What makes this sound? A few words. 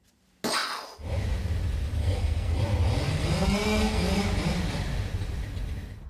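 chainsaw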